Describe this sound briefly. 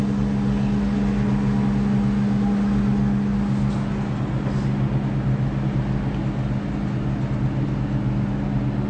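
Steady droning hum inside a moving POMA cable-car gondola cabin, with a few faint clicks.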